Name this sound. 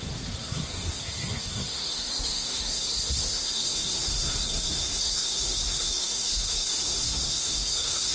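cicadas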